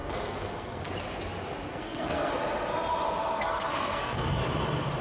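Badminton rackets striking a shuttlecock in a rally: several sharp hits, echoing in a large hall, with a low thump about four seconds in and faint voices.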